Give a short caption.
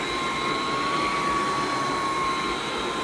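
A Royal Classic Edition model 9089 direct-air upright vacuum cleaner running steadily on carpet with a constant motor whine.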